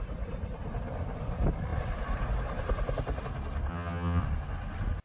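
Distant helicopter engine and rotor heard as the helicopter falls out of control, under a heavy wind rumble on a phone microphone. The sound cuts off suddenly near the end.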